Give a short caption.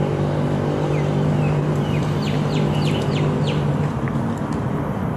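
Steady low hum of road traffic.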